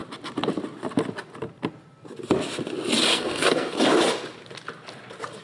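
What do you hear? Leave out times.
Cardboard shipping case and shrink-wrapped trading-card hobby boxes being handled and set down on a table.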